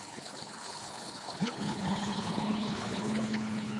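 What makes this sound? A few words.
truck engine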